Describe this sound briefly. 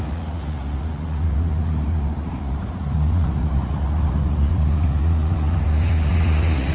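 Ocean surf washing onto a sandy beach, under the low rumble of passing road traffic.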